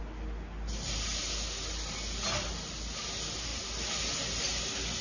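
A steady, loud hiss sets in about a second in and keeps going, with a brief louder swish about two and a half seconds in, from cooking at the stove.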